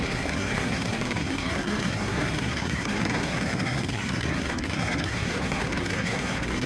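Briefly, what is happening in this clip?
Multiplex Easy Star's electric motor and pusher propeller whining steadily, heard loud through the onboard camera's microphone along with wind rush.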